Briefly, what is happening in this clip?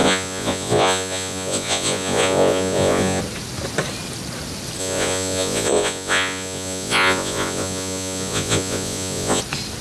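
Wooden craft stick stirring and scraping a glue mixture in small plastic cups.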